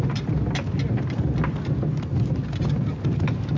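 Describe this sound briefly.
Horses and soldiers on the move: a steady low rumble with scattered, irregular hoof knocks and clicks.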